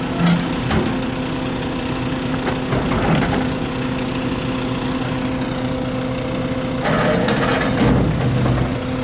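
Diesel engine of a WhiteGMC WXLL rear-load garbage truck running steadily at idle. About six and a half seconds in it grows somewhat louder, with a stronger low hum.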